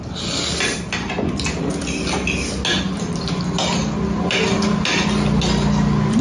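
Metal forks and spoons clinking and scraping against ceramic plates as people eat, with a scattering of sharp clinks, the loudest about two and a half and four and a half seconds in.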